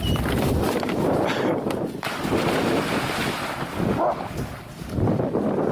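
Dogs splashing into a pond and swimming, the water churning, with wind noise on the microphone. A short high cry about four seconds in.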